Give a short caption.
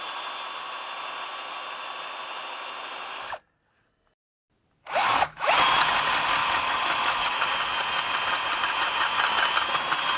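Power drill with a twist bit drilling out a brake-disc retaining screw whose hex head is rounded off.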